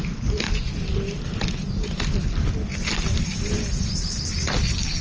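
Young shoots of wild pak wan pa (Melientha suavis) snapped off by hand: a handful of sharp, irregular snaps among faint leaf rustle.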